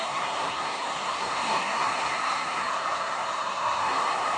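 Electric heat gun on its low setting running steadily, blowing hot air onto plastic iron-on covering.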